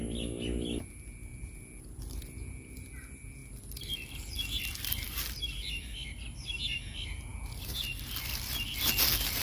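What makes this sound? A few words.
plastic bag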